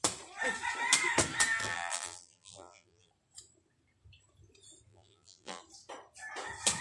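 A rooster crowing twice, a long crow about half a second in and a shorter one near the end, with sharp knocks of a sepak takraw ball being kicked.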